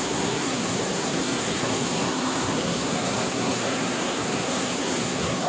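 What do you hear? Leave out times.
Steady rush of a fast, swollen stream tumbling over rocks in a small cascade.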